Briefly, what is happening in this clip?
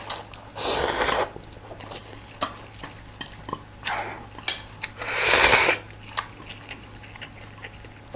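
A person eating ramyeon noodles close to the microphone.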